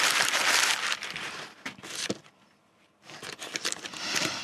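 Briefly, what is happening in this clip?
Paper takeaway bag crumpling and rustling as food is unpacked from it by hand.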